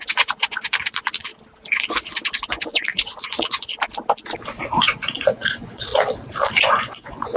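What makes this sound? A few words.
chewing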